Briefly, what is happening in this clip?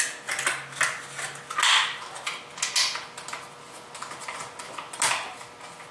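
A new air filter and its plastic cover being fitted by hand into the air filter housing of a Shindaiwa string trimmer: a series of irregular plastic clicks and knocks.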